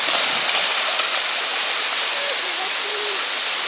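Steady rush of shallow surf washing over a sandy beach, with splashing as dogs run through the water.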